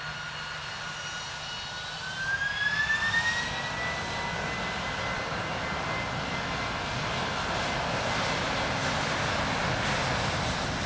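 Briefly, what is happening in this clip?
Boeing 767-300ER's twin General Electric CF6 turbofans spooling up to takeoff thrust.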